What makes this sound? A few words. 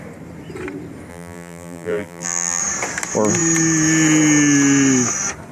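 whine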